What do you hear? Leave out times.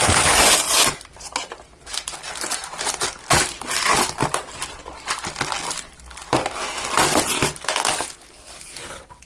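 Crinkling and tearing as a cardboard Celebrations box of wrapped mini chocolate bars is opened, with scattered taps and clicks.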